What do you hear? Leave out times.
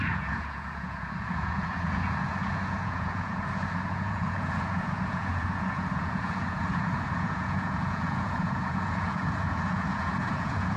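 Caterpillar D6H LGP crawler dozer's turbocharged six-cylinder diesel running while it works, growing steadily louder as the machine approaches.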